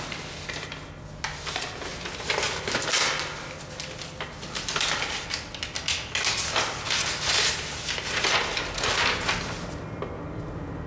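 Paper rustling and crackling as a sheet is handled and unfolded into a letter, loudest about two and a half seconds in, stopping shortly before the end.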